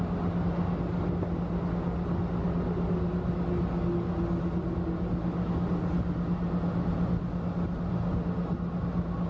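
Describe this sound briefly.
Tobu electric commuter train running along the track, heard from the driver's cab: a steady rumble of wheels on rails under a constant low motor hum.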